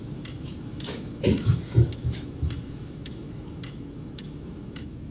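Clock ticking steadily, about two ticks a second, with a short run of soft low thumps about one and a half to two and a half seconds in.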